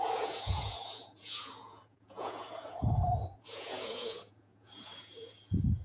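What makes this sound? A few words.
breath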